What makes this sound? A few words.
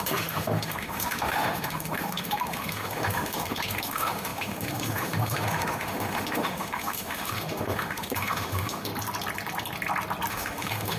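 knife chopping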